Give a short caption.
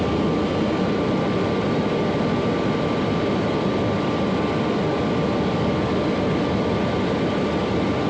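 Helicopter engine and rotor noise heard from inside the cabin in flight: a loud, steady noise with a constant whine running through it.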